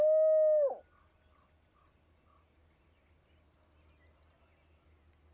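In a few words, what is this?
owl call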